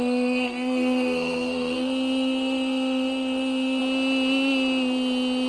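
A woman humming one long, steady low note with a slight waver. It breaks off briefly about half a second in and then carries on. The humming is wordless, sung along to her surroundings.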